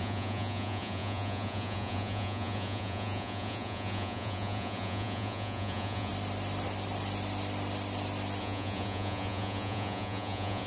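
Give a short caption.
Touchless automatic car wash running: a high-pressure pump's steady hum with water mist hissing onto the car body.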